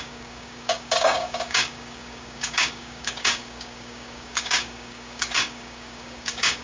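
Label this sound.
TV remote control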